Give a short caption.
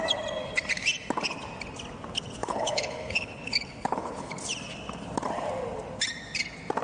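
Tennis rally.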